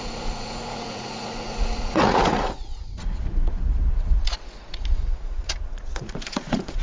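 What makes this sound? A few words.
jigsaw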